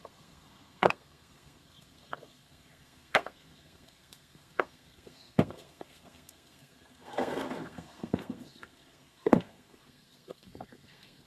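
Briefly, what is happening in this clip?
Clay spice pots and their lids knocking sharply on a wooden table, about a dozen separate clacks.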